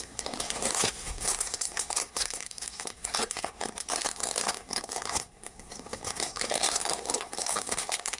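Small laser-cut plywood parts of a wooden model kit handled and fitted together by hand while a tiny rubber band is put on: a dense run of small clicks, taps and rustles, with a short lull about five and a half seconds in.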